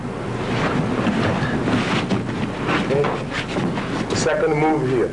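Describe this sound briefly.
Two people in jiu-jitsu gis scuffling and going down onto a mat during a full-speed takedown: repeated short thumps, shuffling feet and gi fabric rustling.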